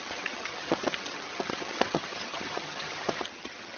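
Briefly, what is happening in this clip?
Steady rain hissing, with many single drops tapping sharply and unevenly on a nearby surface.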